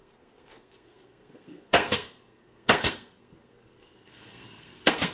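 Staple gun firing 9/16-inch staples into a wooden sofa frame: three sharp shots, about one and two seconds apart. The staples hold the glued frame joint together while the glue cures.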